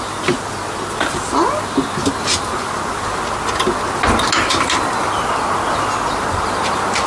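Wooden rabbit hutch door and its metal latch being handled: a few scattered knocks, then a quick cluster of sharp clatters about four seconds in, the loudest part.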